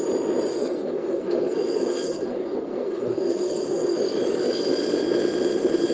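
Electric hydraulic pump of a radio-controlled hydraulic crane truck running steadily as the crane arm is worked: a dense whirring with a thin high whine on top. The whine drops out for about two seconds starting near a second in, then comes back.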